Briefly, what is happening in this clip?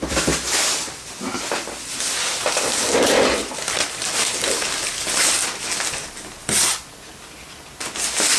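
Irregular rustling and scuffing of nylon pack-cloth pieces as a cat walks over and noses at them on a table, with a few sharp clicks.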